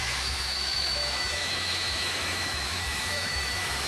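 Twin jet engines of an American Airlines Boeing 757 running steadily as the airliner taxis, a constant rushing noise with a high whine on top.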